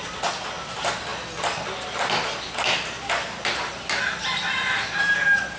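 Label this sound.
rooster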